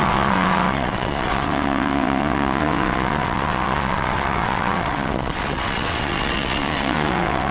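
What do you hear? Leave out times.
Race car engine running hard without a break.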